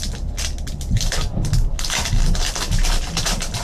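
Foil trading card pack wrapper crinkling and crackling as it is pulled and torn open by hand, in a quick irregular run with the loudest crackle about two seconds in.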